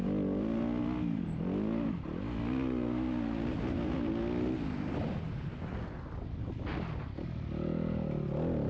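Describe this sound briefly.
Enduro motorcycle engine heard close from on board, revving hard and easing off again and again.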